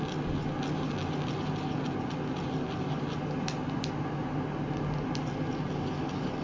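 Steady low hum with a fan-like hiss, and over it faint ticks and scratches of a felt-tip marker tip dabbing on folded paper as eyes are dotted in. Two sharper clicks come a little before the middle.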